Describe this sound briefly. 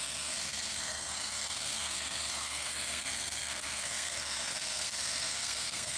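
Thin cuts of meat sizzling in oil in a frying pan on a portable butane camp stove: a steady, dense frying sizzle that swells a little louder now and then.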